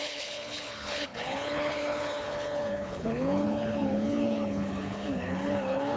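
Mountain snowmobile engine at high revs, climbing a steep chute in deep powder. The engine pitch dips and comes back up several times as the throttle is worked.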